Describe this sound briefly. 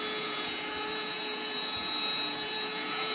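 Cordless stick vacuum cleaner running with a steady high whine.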